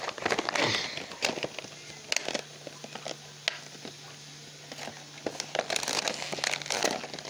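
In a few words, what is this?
plastic packaging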